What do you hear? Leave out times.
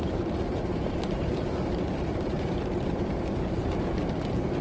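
Steady, low rumbling room ambience of a classroom background track, with a few faint scattered ticks.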